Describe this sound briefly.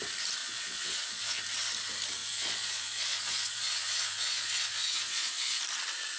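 Small pink toy washing machine running with water in its tub: a small motor whirring with a rattling, ratchet-like clatter.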